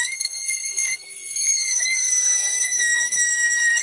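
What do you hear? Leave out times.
Oscillating multi-tool plunge-cutting through an MDF panel: a steady high whine that wavers slightly in pitch and dips in level a few times as the blade works the cut.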